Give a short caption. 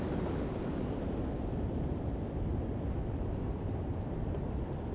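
Big ocean surf breaking and washing over the rocks of a jetty, a steady rushing wash of water, with wind on the microphone.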